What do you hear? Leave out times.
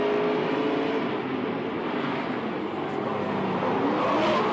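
Several Stadium Super Trucks' V8 engines racing in a pack, their pitches rising and falling together as they rev, shift and pass.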